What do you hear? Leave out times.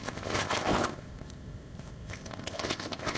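A Panini Prizm trading-card pack's foil wrapper being torn open and crinkled by gloved hands.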